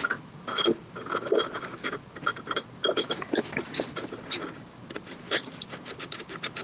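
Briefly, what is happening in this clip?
Small metal part rubbed back and forth on a flat metal plate by hand, a run of quick scraping strokes.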